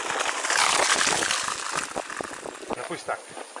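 Mountain bikes rolling past on a dirt and gravel track: a crunching, crackling tyre noise that swells to a peak about a second in and then fades away.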